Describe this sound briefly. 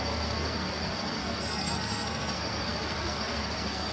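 Insects chirring steadily in a high, unbroken drone over an even outdoor hiss.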